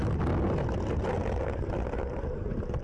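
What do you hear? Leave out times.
Loud wind buffeting the microphone of a kitesurfer's camera, mixed with the rush and slap of the kiteboard skimming over choppy water.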